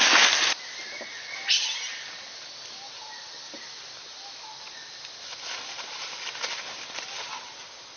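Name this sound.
monkeys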